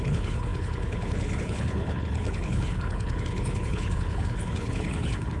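Boat's outboard motor running steadily, a low hum.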